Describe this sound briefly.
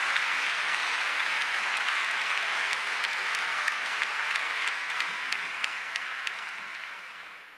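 Audience applause after a sung bertso verse.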